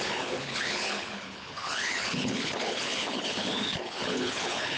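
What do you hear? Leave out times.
Electric RC monster trucks racing, their motors whining up and down in pitch as they accelerate and let off.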